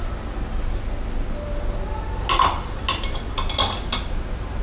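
Light clinks of a stainless steel bowl and wire tea strainer being handled. A few quick knocks come in a cluster from about two and a half seconds in.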